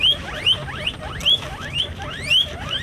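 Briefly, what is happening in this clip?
Guinea pig wheeking.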